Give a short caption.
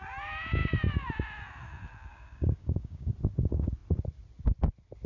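Canada lynx screaming.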